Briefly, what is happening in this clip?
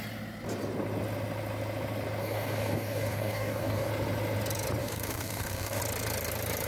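Diesel engines of a JCB 3DX backhoe loader and a farm tractor running steadily with a deep hum.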